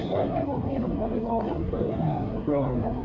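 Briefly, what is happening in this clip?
Sea water sloshing and rushing around a camera held at the water's surface as people wade through a strong current, with wind buffeting the microphone.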